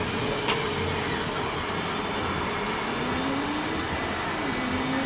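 Distant city traffic noise, with a faint whine that slides up in pitch about two and a half seconds in and then holds steady.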